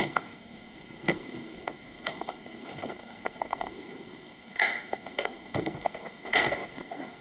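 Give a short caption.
Hands handling a DJI Mini 2 drone and unclipping its plastic propeller holder and gimbal cover: soft rubbing and scattered light plastic clicks, with two sharper snaps late on.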